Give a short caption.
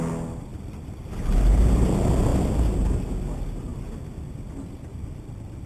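Airboat's engine and propeller running with a strong, even pitch.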